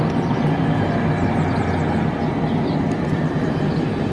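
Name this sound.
aircraft engine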